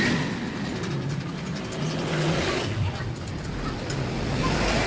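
Steady rumble of a motor vehicle engine running.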